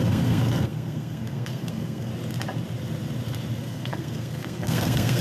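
Chopped onion, green chilli and ginger-garlic paste sizzling in hot oil in a nonstick wok, stirred with a silicone spatula that gives a few faint scrapes. The sizzle drops quieter about half a second in and comes back louder near the end.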